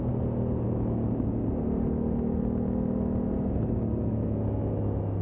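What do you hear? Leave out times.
2020 Yamaha Ténéré 700's parallel-twin engine running through a Scorpion exhaust with the baffle removed, as the bike cruises, its pitch stepping up and down a few times with the throttle.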